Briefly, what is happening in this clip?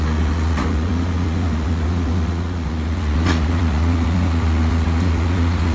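Crane Carrier garbage truck's diesel engine running steadily, with sharp metal clanks and bangs as wheeled carts are hooked onto the Leach rear-loader's tippers and dumped into the hopper.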